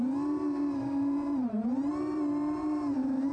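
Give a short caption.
FPV racing quadcopter's electric motors and propellers whining at high speed.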